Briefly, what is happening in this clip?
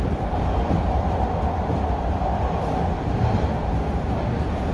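Bombardier T1 subway train running along the line, heard from inside the car: a steady heavy rumble of wheels on rail, with a faint whining tone over it.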